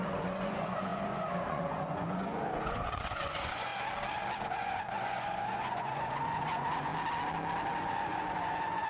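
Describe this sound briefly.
Drift car engines revving hard, their pitch rising and falling over and over, with tyres squealing and skidding sideways through a close tandem drift, heard from inside the chase car's cabin.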